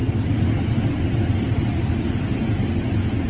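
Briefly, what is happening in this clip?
John Deere combine running steadily while harvesting corn, heard from inside the cab as a steady low rumble.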